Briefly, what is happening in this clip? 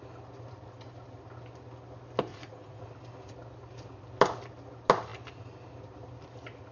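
Kitchen knife cutting a block of processed cheese into cubes, each stroke ending in a sharp knock on the board. There are six knocks at uneven intervals.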